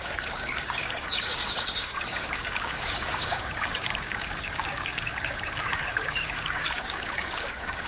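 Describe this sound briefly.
Songs of small songbirds.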